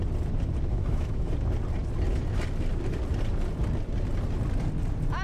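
Loud, steady cabin noise from a Fiat Ducato panel camper van on the move: engine and tyre road noise, heavy in the low end, starting suddenly with the cut to driving.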